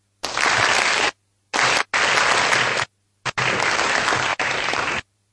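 Audience applauding, the clapping cutting out abruptly to silence several times.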